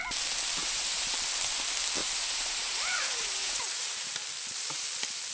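Top sirloin steak and asparagus sizzling on a hot cast iron griddle: a steady frying hiss. A single sharp click comes near the end.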